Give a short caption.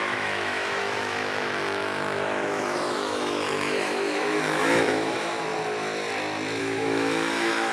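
Burnout car's engine held at high revs while its rear tyres spin in place.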